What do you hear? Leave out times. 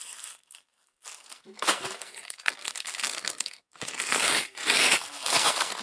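Thin printed plastic broom sleeves crinkling as they are pulled down over grass brooms one after another, in bursts with short pauses between brooms.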